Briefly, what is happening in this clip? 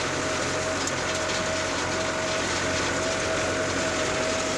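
Tractor engine running steadily under load while pulling a rotary hay rake, heard from the driver's seat, with a steady whine over the engine note.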